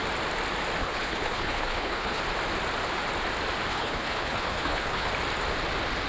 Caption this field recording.
Stream sound, On the river bank